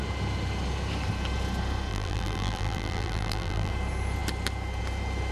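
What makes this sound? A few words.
airplane engine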